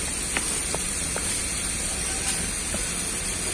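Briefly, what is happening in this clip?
A metal spoon stirring and mashing salted egg yolk with hot water in a plastic bowl, giving a few light scattered clicks against the bowl over a steady high-pitched outdoor hiss.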